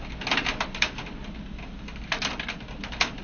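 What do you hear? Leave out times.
Storm rain and hail pelting the window glass: irregular clusters of sharp ticks over a steady rushing downpour with a low wind rumble.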